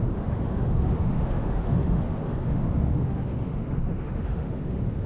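Deep, steady rumbling roar of a volcanic eruption, with a few faint crackles above it.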